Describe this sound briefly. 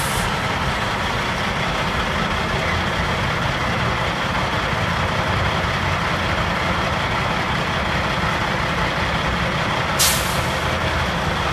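Diesel tractor-trailer engine running as the truck pulls a shipping container away slowly.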